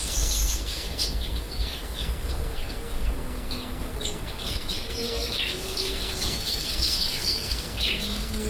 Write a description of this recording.
...morning sounds in front of my window… weaver birds in the mnemu trees, sounds from my brothers at the kitchen getting in to swing, school kids still passing by on the path along the fence ...